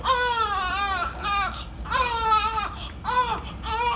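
Five-day-old newborn baby crying: four cries, two of them long and two short, each rising then falling in pitch.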